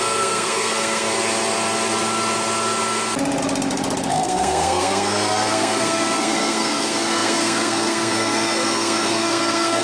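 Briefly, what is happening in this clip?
Oleo-Mac/Cifarelli MB90 backpack power mist blower running steadily at full throttle: a two-stroke engine with its blower fan, misting disinfectant.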